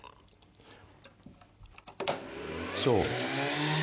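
A switch clicks about two seconds in and the FuG 16's umformer, a rotary motor generator that makes the high voltage for the valves, starts up: a whine that rises in pitch as it spins up, then settles into a steady hum.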